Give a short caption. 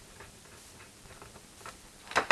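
Scattered clicks, taps and light knocks of circuit boards, cable connectors and a metal chassis being handled on a workbench.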